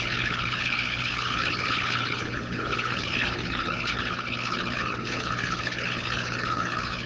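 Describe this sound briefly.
Charter fishing boat's engine running steadily, a low even hum, under a constant hiss.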